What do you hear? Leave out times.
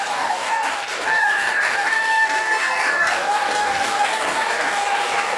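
Audience applauding, with long high-pitched whoops of cheering held over the clapping.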